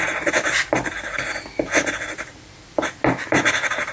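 Pen writing on paper: faint, irregular scratching strokes with a few sharper ticks.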